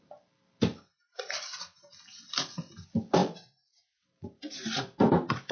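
Cardboard card boxes being handled: a sealed box slid out of its case and set down, with scraping rustles and several knocks, the sharpest about three seconds in.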